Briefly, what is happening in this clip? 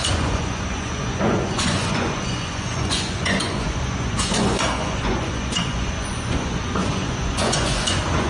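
Paper muffin cup forming machine running.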